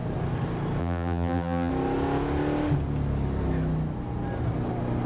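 Holden VH Commodore SS V8 engine heard from inside the cabin, under load at rally pace. The revs climb, drop sharply about two and a half seconds in, then rise slowly again, over steady road and tyre rumble.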